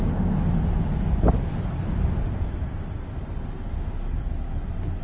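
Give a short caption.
Jeep Rubicon driving, a steady low engine and road rumble.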